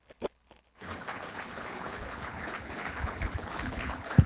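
Audience applauding. It starts about half a second in, after a moment of dead silence, and holds steady as many hands clap.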